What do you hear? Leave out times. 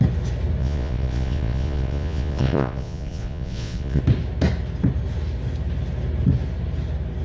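Wooden rolling pin working a sheet of puff pastry dough on a countertop, with several short, irregular knocks as the pin is set down on and lifted off the counter, over a steady low hum.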